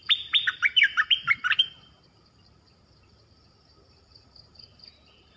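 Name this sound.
bird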